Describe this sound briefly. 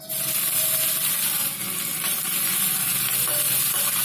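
Chopped onions sizzling in hot oil in a steel kadai.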